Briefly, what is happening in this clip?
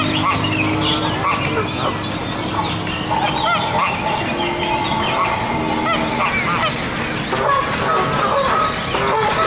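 A grey heron colony calling.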